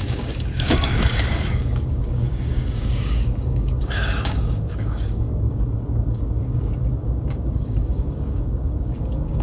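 Car engine idling, a steady low rumble heard inside the cabin, with brief rustling and chewing noises as a burger is bitten into about a second and four seconds in.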